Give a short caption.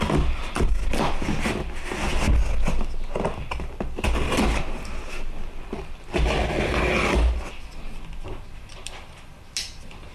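A knife slitting the packing tape on a cardboard shipping box.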